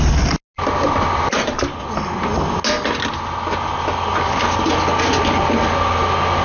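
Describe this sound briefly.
Hands working plastic car-body parts: small clicks and knocks as a plastic side indicator lamp and the wheel-arch liner are handled and pulled free.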